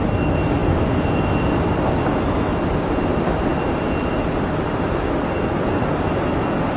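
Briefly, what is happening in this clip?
Boeing 767 airliner's jet engines at takeoff power as it climbs away after departure: a steady roar that slowly fades.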